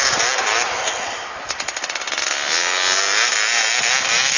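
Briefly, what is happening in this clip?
Motorcycle engine on a dirt bike converted to a snow bike with a front ski and rear track, revving as it rides through deep snow. Its pitch rises and falls over and over with the throttle, and it fades and comes back a couple of times as the bike moves about.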